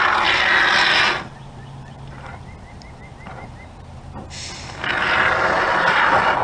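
Aerosol can of Great Stuff Gaps & Cracks expanding foam hissing as foam is sprayed through its straw applicator, in two bursts: one lasting about a second and a half at the start, and a longer one of about two seconds from about four and a half seconds in.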